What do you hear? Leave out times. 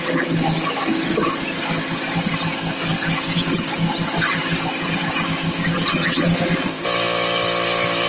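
A pressure washer's engine running steadily.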